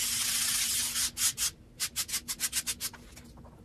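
Soft pastel stick scraping on pastel paper: one long stroke for about the first second, then a string of short, quick strokes.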